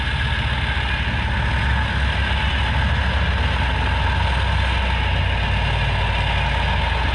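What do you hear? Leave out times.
Heavy engine of a tracked, articulated Ural-cabbed tanker running steadily with a low, even note as the vehicle crawls over a mound of earth.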